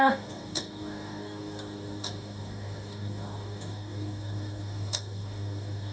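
A short laugh, then a steady low hum with a few faint ticks scattered through it.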